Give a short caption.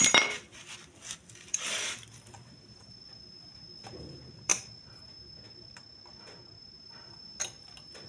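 Screwdriver tapping and prying, metal on metal, at an engine oil seal to break the rubber away from its metal insert.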